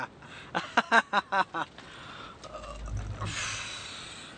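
A man's long breathy exhale, a sigh or snort of amused disbelief, about three seconds in, with a low puff of breath on the microphone at its start.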